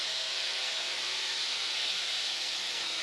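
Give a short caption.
Steady cabin noise of a single-engine light aircraft in flight: the engine and propeller running as a set of steady low tones under a loud hiss of airflow.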